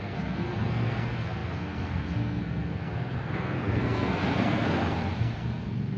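Small waves breaking and washing up a sandy shore, the surf swelling loudest about four seconds in, over a low steady hum.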